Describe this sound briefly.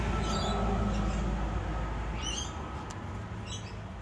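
Blowtorch flame burning with a steady low rush while heating heat-shrink tubing.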